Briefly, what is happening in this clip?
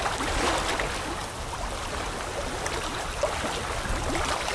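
Pen drawing on paper.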